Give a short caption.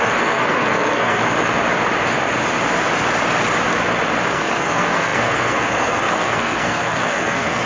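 Handheld fireworks burning, a steady spraying hiss that holds at an even level throughout.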